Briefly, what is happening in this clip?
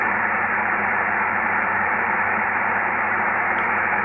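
Steady hiss from a Yaesu FT-897 receiving upper sideband, tuned off a station on the QO-100 satellite's narrowband transponder so that only the noise of the passband comes through. Nothing above the receive filter's voice range is heard, and a faint low hum runs under it.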